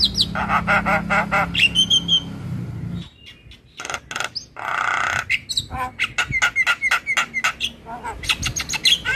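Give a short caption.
Javan myna (jalak kebo) singing at length: fast runs of sharp repeated chattering notes, gliding whistles and harsh calls.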